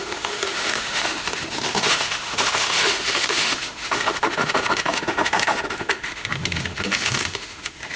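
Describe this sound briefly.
HurriClean foaming toilet-tank cleaner powder being poured from its paper packet into the tank water.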